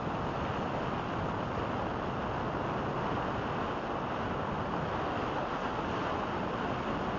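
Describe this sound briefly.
Steady rush of airflow and wind over the onboard camera's microphone of an RC glider in flight, an even hiss with no engine or motor tone.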